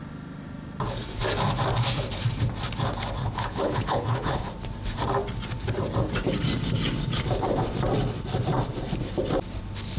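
Serrated bread knife sawing back and forth through a sponge cake, the blade rasping along plastic cake-leveler guides on a wooden cutting board. It starts about a second in and stops about nine and a half seconds in.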